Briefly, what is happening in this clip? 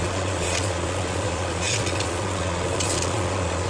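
Scissors snipping through rolled bread dough on parchment paper.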